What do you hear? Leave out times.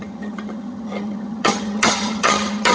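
A small hammer tapping the rusted sheet steel of a 1960 Chevy wagon headlight bucket.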